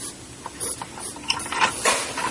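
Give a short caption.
Pencil sketching on paper: quick, light, scratchy strokes going back and forth, with small ticks as the pencil tip touches down.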